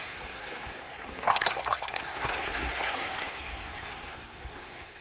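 Shallow seawater lapping over a pebble shore, with a short burst of splashing and trickling about one and a half seconds in, and a low wind rumble on the microphone.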